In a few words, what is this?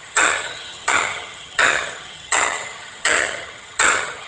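ping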